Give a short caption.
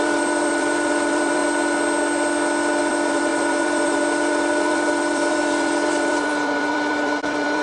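SawStop table saw running with a steady whine while small hardwood pieces are fed through the blade.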